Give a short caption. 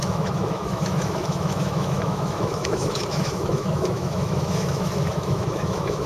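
Steady low rumble of a sailing yacht under way, with a few faint knocks as crew handle gear on the foredeck.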